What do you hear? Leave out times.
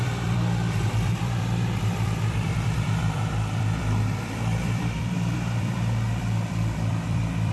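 Swaraj tractor's diesel engine running under heavy load, pulling a trolley loaded with logs through soft mud.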